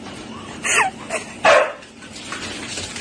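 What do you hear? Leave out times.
A husky barking and yipping in short calls.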